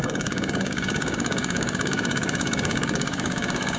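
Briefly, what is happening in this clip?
Single-cylinder diesel engine of a Kubota two-wheel walking tractor running steadily under load as it pulls a loaded rice trailer through mud, with a few brief rises in engine speed.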